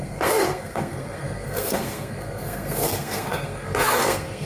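Kitchen knife chopping shallots on a plastic cutting board: about five uneven knocks of the blade on the board, the loudest about half a second in and a longer one near the end.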